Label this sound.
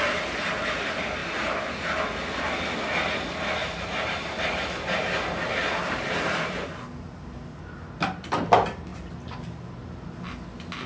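clay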